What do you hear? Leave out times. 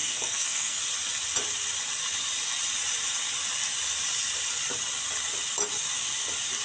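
Chicken pieces frying in a pan, with a steady sizzle throughout. A metal spoon stirs them.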